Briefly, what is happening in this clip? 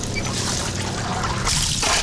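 Water sloshing.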